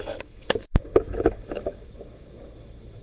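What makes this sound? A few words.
air rifle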